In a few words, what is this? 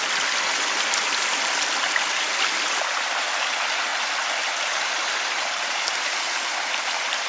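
creek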